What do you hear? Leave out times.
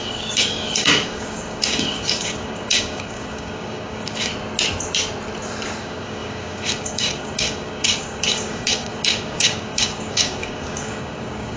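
Hand potato peeler scraping the skin off a raw potato in quick repeated strokes, in runs with short pauses, with an occasional louder knock of the potato or peeler.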